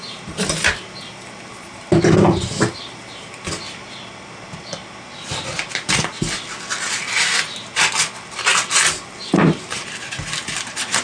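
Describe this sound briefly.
Paper and plastic being handled, crinkled and torn as a yellow mailer envelope is opened, with scattered rustles and small taps.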